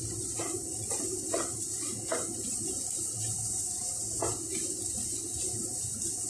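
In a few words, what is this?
frying food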